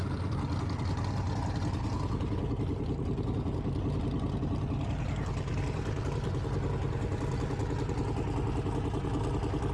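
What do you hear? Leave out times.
A street-race vehicle's engine idling loud and steady, with a deep, even tone.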